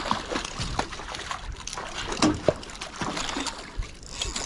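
A hooked fish splashing and thrashing at the water's surface as it is reeled in close against the pier, with irregular clicks and knocks through it.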